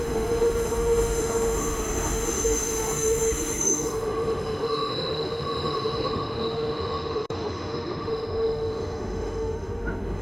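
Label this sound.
train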